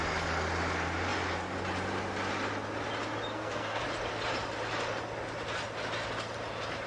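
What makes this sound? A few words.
diesel locomotive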